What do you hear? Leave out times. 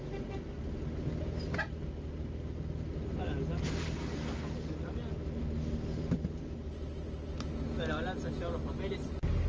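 Diesel engine of a vintage Mercedes-Benz truck heard from inside the cab, pulling the truck slowly onto a weighbridge.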